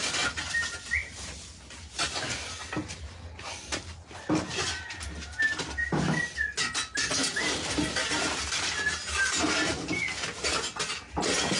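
Scattered knocks and scrapes of firewood being poked and shifted in a wood-fired adobe stove, with short high bird chirps repeating in the background.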